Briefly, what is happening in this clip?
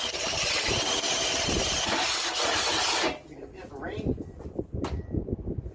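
Makita cordless drill boring through a meter box door.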